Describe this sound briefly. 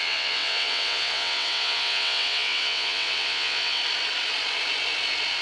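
Handheld corded electric percussion massager switched on and running with a steady motor whir while pressed against a person's back and legs.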